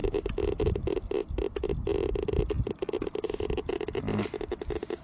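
Berthold LB 1210 B Geiger-counter ratemeter clicking out its counts, dozens of random clicks a second. The count rate is very slightly elevated over copper shale that carries traces of uranium.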